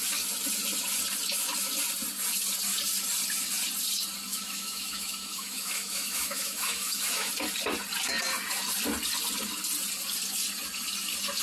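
Kitchen tap running steadily, an even hiss of water, with a few sharp knocks about seven to nine seconds in.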